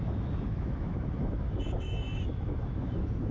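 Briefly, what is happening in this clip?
Steady wind rush and road noise on an action camera's microphone riding on a moving two-wheeler through city traffic.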